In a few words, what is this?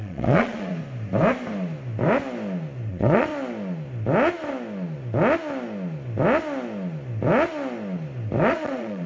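motorcycle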